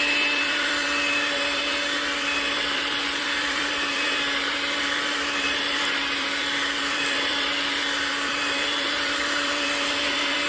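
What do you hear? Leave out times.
Chefmate electric hand mixer running steadily, its beaters whirring through brownie batter in a bowl with a constant motor hum.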